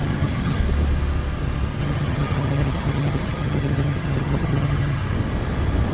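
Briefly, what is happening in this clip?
Riding pillion on a motor scooter: the scooter's small engine running under steady wind and road noise.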